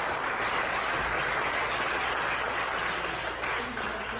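Audience applauding, steady clapping that eases off slightly toward the end.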